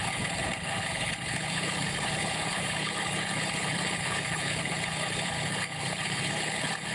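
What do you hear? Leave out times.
1926 Excelsior Super X's 45 cubic-inch V-twin engine running steadily at low revs, heard close up from the bike as it rolls slowly.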